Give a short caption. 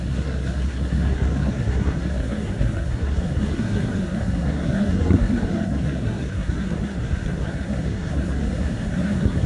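An off-road SUV's engine running steadily at low speed on a rough gravel track, heard from inside the cabin, with scattered knocks and crunches as the vehicle rolls over stones.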